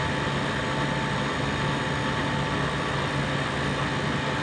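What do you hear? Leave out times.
A compressor running steadily: a constant mechanical drone with a low hum and a thin steady whine above it.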